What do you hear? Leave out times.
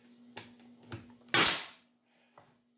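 Pneumatic nail gun firing into wooden jig pieces.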